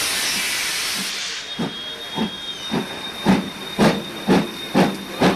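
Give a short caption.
NZR KA class 4-8-4 steam locomotive (KA 945) hissing loudly and steadily with steam blowing from its cylinders.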